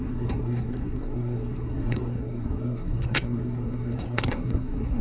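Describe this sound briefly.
A tabby cat's paw batting at the phone.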